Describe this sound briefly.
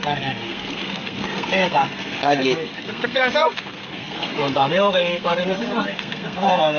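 Several people talking casually in the background throughout, over a steady low hum.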